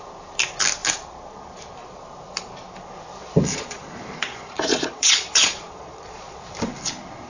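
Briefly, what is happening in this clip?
Handling noise as headphones and their packaging are picked up and moved: scattered clicks, taps and rustles.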